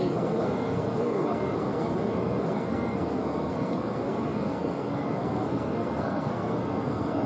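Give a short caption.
Station platform ambience around a stationary Izukyu 2100 series electric train: a steady hum with a faint held tone, and indistinct voices of people on the platform.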